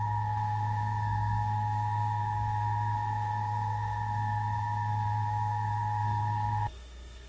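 Emergency Alert System attention signal: the two-tone alarm of 853 Hz and 960 Hz sounded together, held steady, which cuts off sharply about six and a half seconds in, leaving a low hum.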